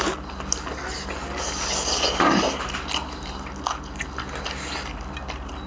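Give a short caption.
Two people biting and chewing roast duck and rice eaten by hand off steel plates: scattered wet clicks and smacks over a steady low hum.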